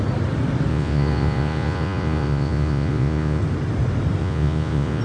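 Motorbike traffic on a city street, heard from among the scooters: a steady low rumble of small engines and tyres. A faint held tone sounds from about half a second in and lasts about two seconds.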